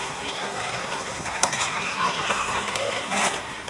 Parc Faider, Ixelles, Belgique - Children playing
Construction site nearby, a few birds.
Tech Note : Ambeo Smart Headset binaural → iPhone, listen with headphones.